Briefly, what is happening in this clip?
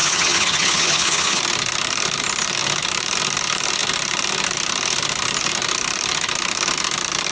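Laser-cut basswood pump jack model running, its wooden gears and toothpick axles making a steady, fast mechanical clatter.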